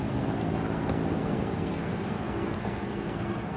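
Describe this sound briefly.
An emergency vehicle's siren.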